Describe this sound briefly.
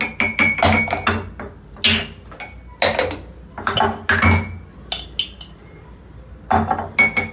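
Porcelain canister lids and a spoon clinking against the canisters and a ceramic coffee cup as spoonfuls are added, in a string of separate sharp clinks, some ringing briefly.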